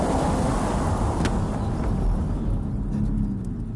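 Convertible car driving at speed, its engine running under a wash of wind and road noise that gradually fades, with a single sharp click about one and a half seconds in.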